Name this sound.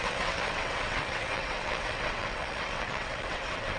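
freight train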